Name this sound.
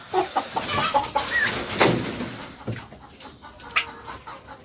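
chicken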